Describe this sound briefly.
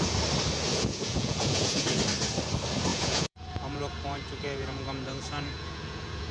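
A passenger train running at speed, heard from an open coach doorway: wheels clattering on the rails with rushing wind.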